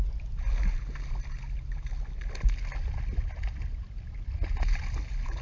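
Water splashing and lapping beside a small boat, over a steady low rumble.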